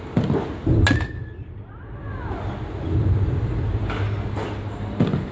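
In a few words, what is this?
baseball bat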